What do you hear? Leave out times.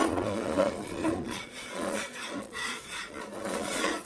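Batter crepe sizzling on a hot iron tawa.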